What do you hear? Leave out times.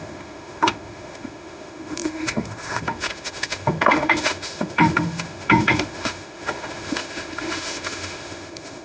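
A new brake pad being fitted by hand into a Mercedes-Benz AMG front brake caliper: small clicks, taps and scrapes of the pad's metal backing against the caliper.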